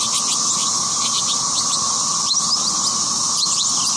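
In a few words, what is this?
goldfinch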